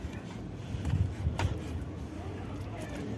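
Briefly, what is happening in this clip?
Kitchen knife cutting through a raw whole chicken at a joint, faint.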